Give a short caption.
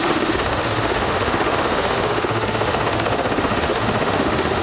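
Mil Mi-8-family twin-turboshaft helicopter running on the ground with its main rotor turning: a fast, even rotor beat under a steady high turbine whine.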